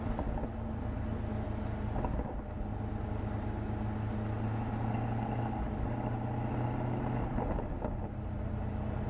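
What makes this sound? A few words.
car engine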